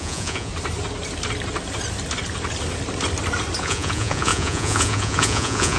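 Diesel water-pump-set engine running with a steady low knocking beat, growing gradually louder.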